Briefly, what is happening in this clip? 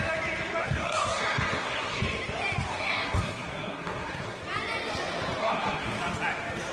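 A soccer ball being dribbled on a wooden gym floor.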